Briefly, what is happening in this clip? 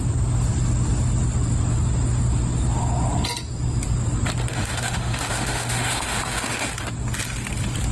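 Small handling sounds of camp cooking gear and food packets, a few sharp clicks and some rustling, over a constant low hum and a steady high whine.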